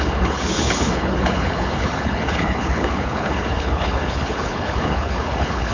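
MBTA commuter rail train of bilevel coaches moving through the yard: a steady low rumble with faint high wheel tones, and a brief hiss about a second in.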